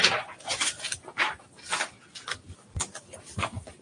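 Sheets of paper being handled and shuffled: a string of short, irregular rustles.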